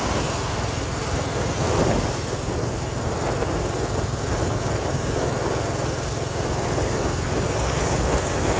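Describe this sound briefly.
Wind buffeting the microphone while travelling along a busy street, over a steady wash of traffic noise.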